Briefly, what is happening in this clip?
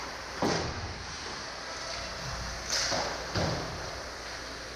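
Ice hockey play heard in a rink: a steady wash of arena noise and skates on the ice, broken by sharp knocks of sticks and puck.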